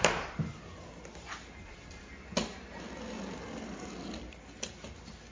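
Light taps on a hardwood floor: a quick few at the start, then two single knocks a couple of seconds apart, over quiet room noise.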